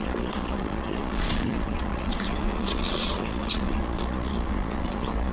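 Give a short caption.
Close-up eating sounds: a person chewing and biting soft cooked meat, with irregular wet mouth noises and a few louder moments. A steady low hum runs underneath.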